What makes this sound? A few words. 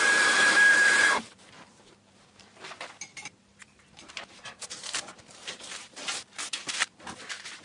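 hair dryer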